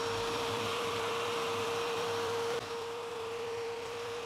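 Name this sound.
vacuum cleaner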